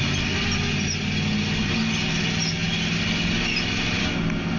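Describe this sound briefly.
Race car engine heard from inside the cockpit, running hard around a short oval track, its pitch rising and falling as the car goes through the laps.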